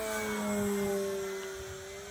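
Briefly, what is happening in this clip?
Electric RC Pitts S2 biplane in flight, its Cobra brushless motor and propeller giving a humming whine.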